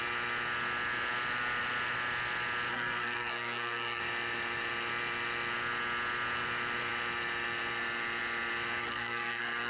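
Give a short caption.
Electric motor and propeller of a HobbyZone Champ RC airplane running steadily in flight: a loud, even whine with many overtones, heard close up from a keychain camera mounted on the airframe.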